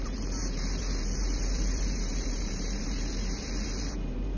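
Steady electrical hum with a hiss over it from a fiber laser engraving machine; the high part of the hiss cuts off suddenly about four seconds in.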